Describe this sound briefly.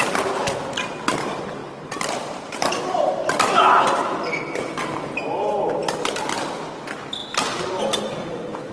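Badminton rackets striking shuttlecocks in a rapid feeding drill.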